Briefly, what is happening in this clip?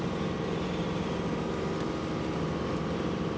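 Helicopter engine and rotor noise heard from on board in flight: a loud, steady drone with several held tones over a low rumble.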